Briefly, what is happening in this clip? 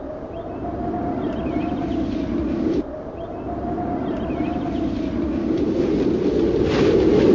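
Drama soundtrack bed: a faint wavering held tone over a low noisy rumble that grows steadily louder.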